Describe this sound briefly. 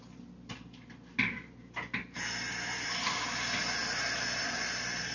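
Kitchen sink faucet running, water hissing into a plastic bowl to refill it: a few knocks first.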